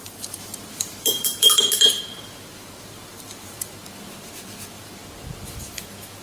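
A quick run of light clinks of small hard objects knocking together, with a brief ringing, about half a second in. A few faint taps and a soft low thump follow near the end.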